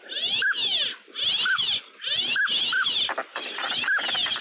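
Flock of northern pintail drakes whistling: short whistles that rise and fall, about one a second, over a layer of higher overlapping calls, growing denser in the last second or so.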